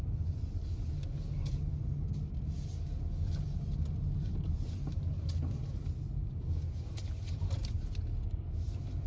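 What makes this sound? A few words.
car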